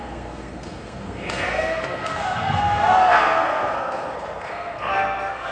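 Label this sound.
sepak takraw ball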